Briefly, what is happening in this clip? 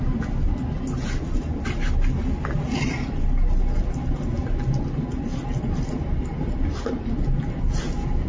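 A dachshund tearing at and chewing a whole raw duck: irregular wet clicks and smacks of teeth on raw meat and skin.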